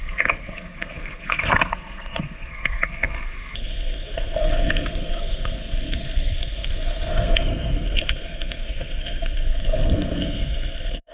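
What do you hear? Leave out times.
Water sloshing and splashing against a camera at the sea surface.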